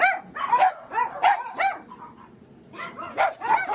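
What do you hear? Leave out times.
Many dogs barking at once, non-stop and overlapping.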